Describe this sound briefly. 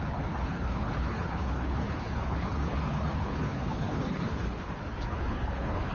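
Steady road-vehicle noise: a constant low rumble under a broad hiss.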